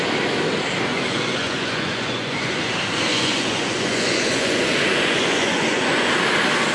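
Gas-turbine engines of T-80U tanks running as the tanks drive, a steady rushing noise with no clear pitch.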